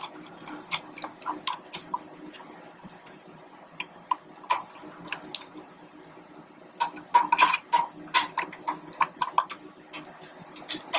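Irregular light metallic clicks and taps of a Phillips screwdriver working the screws that hold the X-axis motor of a laser engraver gantry, with a cluster of louder clicks about seven seconds in.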